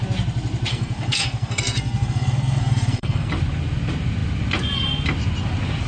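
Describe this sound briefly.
A small engine running steadily at idle, with a few sharp clicks of a steel knife striking the metal slab.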